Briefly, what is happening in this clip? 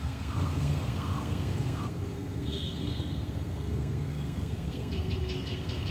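Outdoor ambience.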